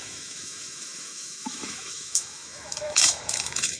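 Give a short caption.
Dead branches being gathered and broken in undergrowth: twigs cracking and leaves rustling over a steady hiss.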